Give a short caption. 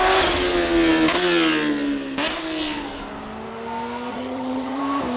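Superbike engine accelerating hard, its pitch climbing and dropping through several gear changes.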